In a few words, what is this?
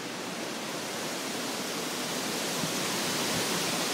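wind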